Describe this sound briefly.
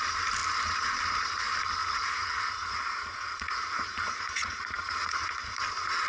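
Mountain bike running down a rough, rocky dirt trail: a steady buzz from the bike as it coasts, with rattles and knocks as it crosses bumps.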